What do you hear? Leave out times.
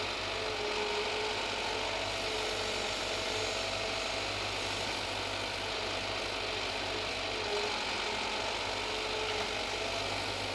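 Ponsse Elk forwarder's diesel engine running steadily under crane work.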